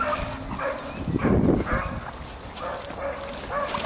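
A dog giving a rapid series of short, high yapping calls, about two to three a second, as if excited. A brief low rumble comes about one and a half seconds in.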